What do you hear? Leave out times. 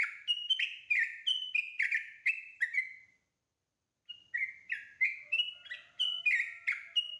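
Yellow-vented bulbul singing.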